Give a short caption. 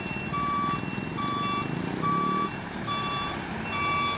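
Heavy truck's reversing alarm beeping in a steady rapid train, over the diesel engine of a prime mover hauling a low-bed trailer.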